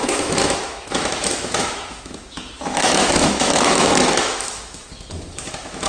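Pen scratching on drywall as it traces around a round in-wall speaker template to mark the cutout circle, in three rasping strokes, the longest about halfway through.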